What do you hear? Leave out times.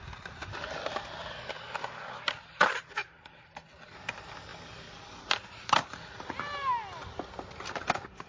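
Skateboard wheels rolling over concrete, with several sharp clacks of the board striking the ground.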